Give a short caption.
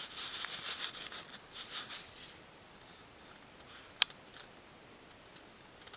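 Soft rustling of fur against sofa fabric close to the microphone as a ragdoll cat shifts its body.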